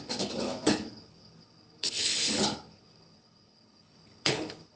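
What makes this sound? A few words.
serving ladle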